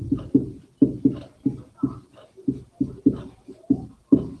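Marker writing on a whiteboard: a string of short, irregular taps and strokes, a few each second.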